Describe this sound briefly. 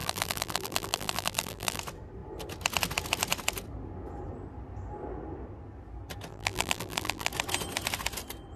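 1925 Remington Model 2 portable typewriter being typed on: runs of rapid key and typebar clatter broken by short pauses.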